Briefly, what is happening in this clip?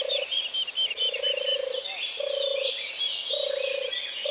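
Songbirds singing in a dense chorus of quick, high chirping notes.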